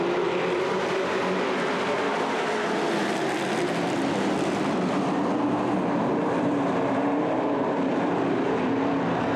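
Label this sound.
race truck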